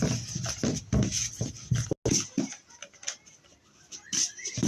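Soft rubbing and light tapping of hands rolling a small lump of sugar paste on a hard tabletop, falling almost silent after about three seconds, then a louder knock near the end.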